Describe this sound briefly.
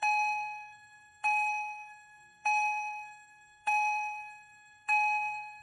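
Edwards 2455-B fire alarm chime on its low volume uncoded setting.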